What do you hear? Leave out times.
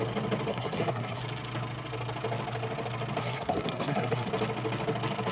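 WEN benchtop scroll saw running steadily, its blade stroking rapidly up and down as it cuts a curved line through a wooden board.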